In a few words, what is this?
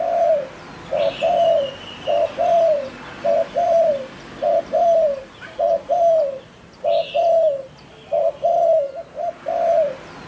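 zebra dove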